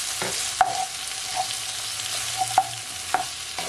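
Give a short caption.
Sliced peppers, carrot and onion sizzling in oil in a nonstick wok, with a steady hiss.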